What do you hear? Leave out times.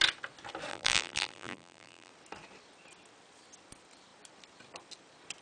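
Plastic Lego bricks clicking and clattering as they are handled and pressed onto a baseplate, in bursts of rapid clicks with a quieter spell between.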